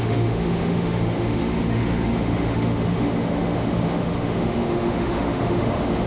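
Steady low hum of a stationary KRL electric commuter train standing at the platform with its doors open and its onboard equipment running.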